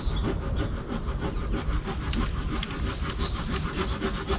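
Wind rumbling on the microphone, with faint high bird chirps and light clicks and rubbing from a carp rod and reel as a hooked carp is played.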